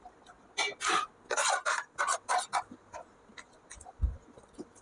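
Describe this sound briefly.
People eating dahi puri by hand in a race: crisp puri shells crunching and being chewed in quick, irregular bursts.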